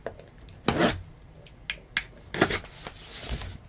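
A 2019 Tier One baseball card box being opened by hand, making a handful of short, irregular rustles and sharp clicks of cardboard and wrapper. The loudest comes about a second in.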